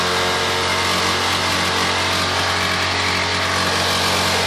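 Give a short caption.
Briggs & Stratton 6.75 single-cylinder lawn mower engine starting: a couple of brief clatters.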